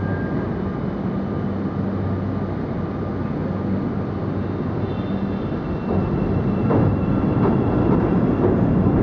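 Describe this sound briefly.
CTA 5000-series rapid transit train at an elevated station.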